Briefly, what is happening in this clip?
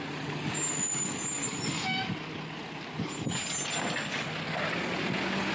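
Automated side-loader garbage truck, engine running steadily as it pulls up.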